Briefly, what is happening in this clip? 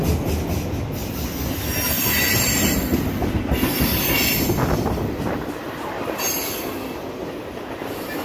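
Freight cars of a Norfolk Southern mixed freight train rolling past at close range, with a continuous rumble of wheels on rail. A high squeal from the wheels comes and goes over and over.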